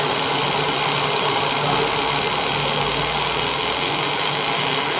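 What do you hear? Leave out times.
Fiber laser marker deep-engraving a metal plate: a steady hissing buzz as the beam ablates the surface.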